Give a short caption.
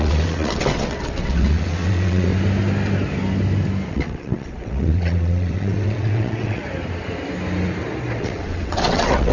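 A heavy machine's engine working its grapple claw, the note rising and falling as the hydraulics take load. Several bursts of crunching and tearing sheet metal come as the claw rips into and folds the front of a wrecked truck.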